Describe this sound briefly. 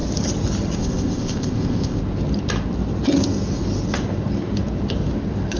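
Scattered light clicks and taps of a laptop motherboard, its charger cable and plug, and a small power-button board being handled on a work mat.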